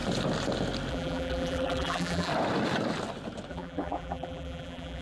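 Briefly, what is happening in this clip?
Mini excavator's diesel engine running with a steady hydraulic whine, with scattered knocks and scrapes of concrete blocks being broken and handled.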